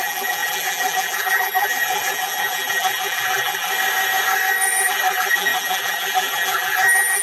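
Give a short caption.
Stepper motor of a CNC rotary axis driving a four-jaw chuck at about 380 RPM as a micro lathe: a steady, high-pitched whine of several tones, with scraping from a 6.5 mm twist drill boring dry into the spinning metal rod.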